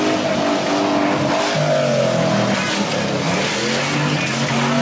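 Several full-size pickup truck engines racing at once, revving and easing off so their overlapping pitches rise and fall.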